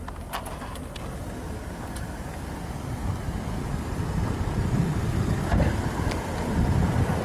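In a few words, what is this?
car engine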